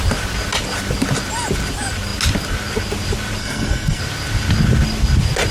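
Four-and-a-half-week-old Doberman puppies and their mother scrambling about in a hard plastic dog bed: a few sharp knocks and scuffles over a low rumble, with a faint short squeak near the middle.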